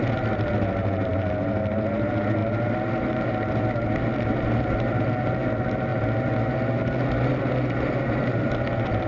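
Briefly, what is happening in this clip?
Formula 1 tunnel boat's two-stroke V6 outboard engine running hard at racing speed, heard from on board over a steady rush of noise.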